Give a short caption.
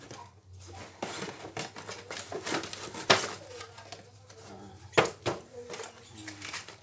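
Cardboard toy packaging being handled: a boxed remote-control car slid out of a cardboard carton and its display box pulled open, with scraping and rustling and a few sharp knocks.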